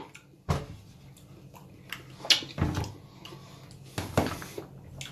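A few light clicks and knocks, with a short scrape about two thirds of the way through, from a metal spoon and a plastic food container being handled on a wooden cutting board.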